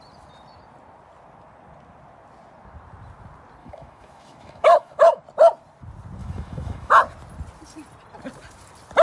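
Dog barking during play: three quick barks about four and a half seconds in, a single bark a couple of seconds later and two more near the end.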